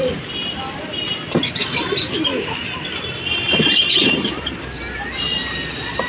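Domestic pigeons cooing in low, wavering calls, with high chirping from other birds over them and a few sharp clicks. The loudest burst of cooing and chirping comes about three and a half seconds in, and a long, wavering higher call runs through the second half.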